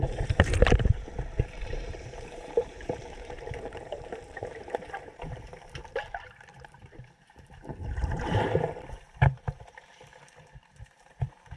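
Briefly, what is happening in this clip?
Muffled underwater sound through a GoPro camera: a steady wash of water with many short low knocks.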